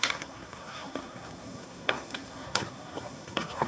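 Eating sounds: spoons clinking and scraping against a shared bowl of rice, a dozen or so scattered short clicks, with chewing in between.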